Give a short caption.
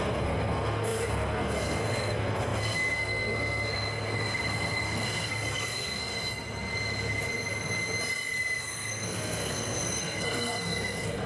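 Loaded coal hopper wagons rolling past on a curve, their wheels squealing against the rails in several steady high-pitched tones over a continuous rumble.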